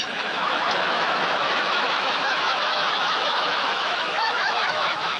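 Studio audience laughing loudly, dying away near the end.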